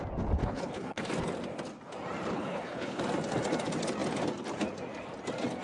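Battery-electric zero-turn riding mower spinning tight circles at high speed on gravel: tires crunching and scattering gravel over the running drive motors, easing off briefly about two seconds in.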